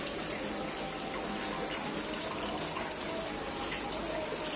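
Steady rushing, bubbling water in a shallow goldfish tub, with air bubbles rising through it.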